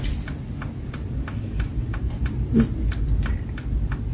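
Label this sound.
turn signal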